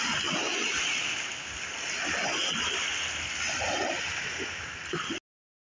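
Small sea waves lapping and sloshing at the shallow water's edge, swelling and easing every second or two. The sound cuts off suddenly about five seconds in.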